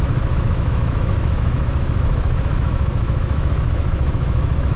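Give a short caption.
Small-displacement motorcycle engine idling steadily, with an even, unchanging level.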